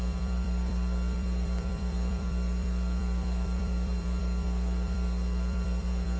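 Steady low electrical hum, a mains-type hum with a second, higher hum band above it, unchanging throughout.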